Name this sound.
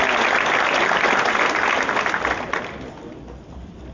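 audience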